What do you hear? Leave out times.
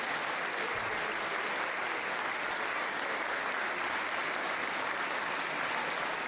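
An audience applauding steadily, a dense, even clapping that holds for the whole stretch.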